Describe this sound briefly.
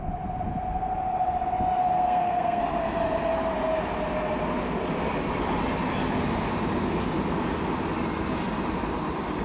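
Paschim Express passenger train passing at speed. A long horn note drops in pitch as the locomotive goes by.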